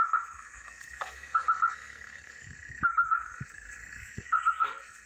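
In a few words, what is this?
bird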